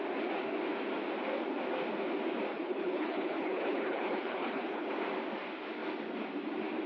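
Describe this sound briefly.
Running noise inside a moving passenger train coach.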